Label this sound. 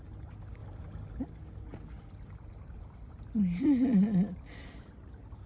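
voice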